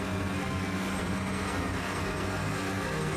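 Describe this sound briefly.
Boat engine running steadily with a low drone.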